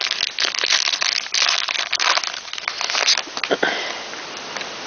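Foil trading-card booster pack wrapper being crinkled and opened: a dense run of sharp crackles that dies down after about three and a half seconds.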